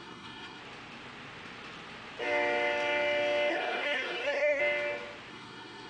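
Diesel locomotive air horn sounding one long chord-like blast, about three seconds long, starting about two seconds in, over a steady hiss of the train rolling.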